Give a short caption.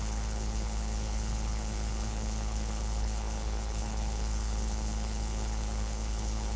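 Steady low hum and buzz, unchanging throughout.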